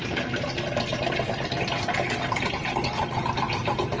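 Water poured steadily from a plastic bottle into a plastic tumbler over ice cubes, a continuous splashing fill.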